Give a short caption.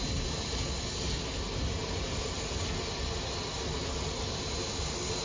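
Cab noise of Southern Railway 4501, a 2-8-0 steam locomotive, under way: a steady hiss of steam over a low rumble, with a few faint ticks.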